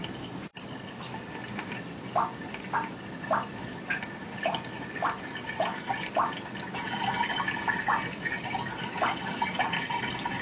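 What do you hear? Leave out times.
A thin stream of water trickling and splashing into a shallow pool, with clear plinking drops.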